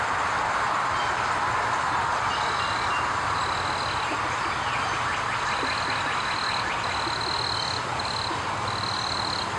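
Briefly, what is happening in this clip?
Outdoor chorus of calling animals.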